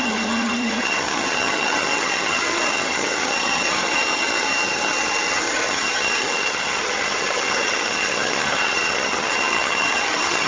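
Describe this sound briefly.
Hand-held hair dryer running steadily: a constant rush of air with a thin high whine through it.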